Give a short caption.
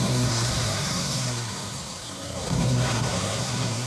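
Turbocharged Fiat engine idling and being blipped.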